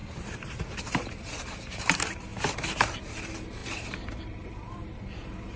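Snow brush sweeping packed snow off a car's body in a run of quick, sharp strokes, loudest about one and a half to two and a half seconds in.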